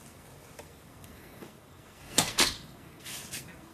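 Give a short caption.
A patio door being handled.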